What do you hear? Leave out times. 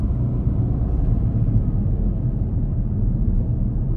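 Car driving at steady speed, heard from inside the cabin: a constant low rumble of engine and tyres on the road.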